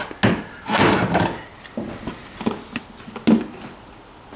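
Light knocks and plastic clatter as a clear plastic funnel is handled and set into an engine's oil filler neck: about half a dozen separate thuds, the loudest about a second in and again past three seconds.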